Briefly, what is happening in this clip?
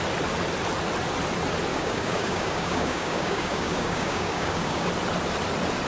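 Steady, even rushing noise like running water, unbroken and unchanging, serving as the masking sound bed of a subliminal audio track.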